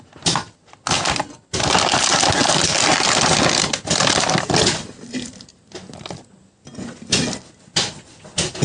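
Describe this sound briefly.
Foil-lined bag crinkling and rustling as hands dig through raw chicken pieces inside it. It comes in short bursts.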